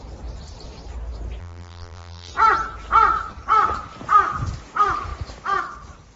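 A crow cawing six times in a row, each caw a little over half a second after the last.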